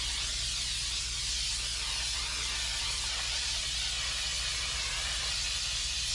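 McCulloch steam cleaner's handheld nozzle hissing steadily as it jets steam onto a polyester seat belt's fabric.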